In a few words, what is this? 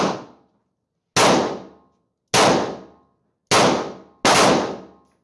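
revolver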